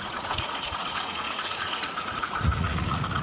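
Steam locomotive running sound, a steady mechanical noise as the engine pulls away, with a deeper rumble coming in about two and a half seconds in.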